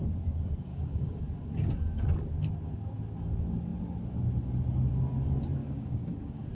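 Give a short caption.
Car engine and road noise heard from inside the cabin while driving: a steady low rumble, with the engine note rising and falling as the car speeds up and slows.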